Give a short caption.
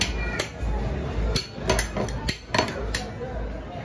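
Two flat steel spatulas chopping and scraping ice cream mix on a chilled slab.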